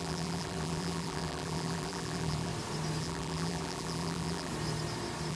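Twin Tohatsu 250 four-stroke V6 outboards running steadily at cruising speed, a low drone that throbs about twice a second over rushing wind and water.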